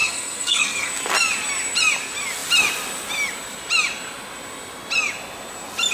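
Common gulls giving short, repeated, down-slurred alarm calls, about one a second and spacing out toward the end, as a model aeroplane is flown at them.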